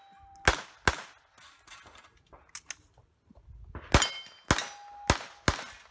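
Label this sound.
pistol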